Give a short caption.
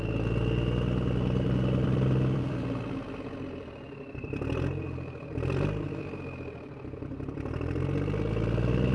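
A motor engine running, its pitch rising and falling several times.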